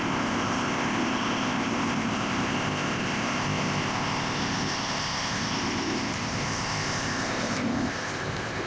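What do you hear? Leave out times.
Ford F-450 Super Duty dump truck's engine running.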